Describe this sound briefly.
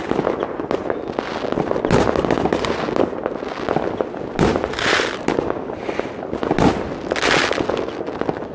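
New Year's Eve fireworks and firecrackers going off all around: a dense, unbroken run of rapid pops and bangs.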